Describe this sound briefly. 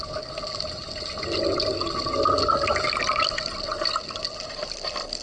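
Underwater sound heard through a diving camera housing: a constant fine crackle of clicks over a faint steady whine.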